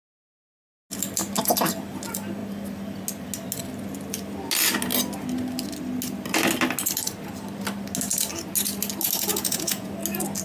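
Irregular clicks and clinks of clam shells and a metal utensil knocking and scraping over a bowl as clams are opened and picked apart by hand, starting after about a second and a half of silence, with a quick run of clicks near the end.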